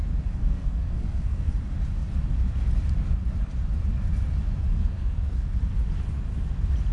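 Freight train of covered hopper cars rolling past, a steady low rumble of steel wheels on the rails.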